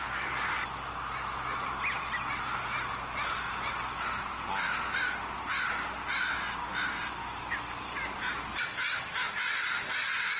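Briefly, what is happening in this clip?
Flock of Canada geese honking.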